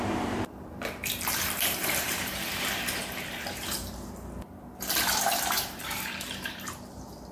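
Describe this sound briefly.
Water poured from a measuring cup into a plastic bowl, splashing in two pours.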